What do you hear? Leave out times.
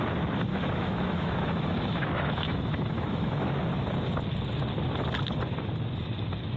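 Steady, loud wind rush on the microphone of a camera riding along on a moving mountain bike, with a few brief knocks and rattles from the bike over the trail.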